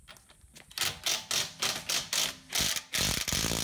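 Impact wrench hammering in short trigger bursts, about four a second, then running on continuously for about a second near the end.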